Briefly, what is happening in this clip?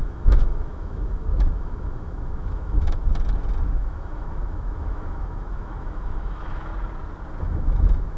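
Cabin noise of a car driving on city streets, picked up by a dashcam's built-in microphone. It is a steady low rumble of road and engine noise.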